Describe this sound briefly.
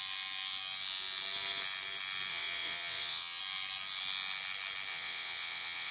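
Tattoo machine buzzing steadily as its needle cartridge draws outline work into skin.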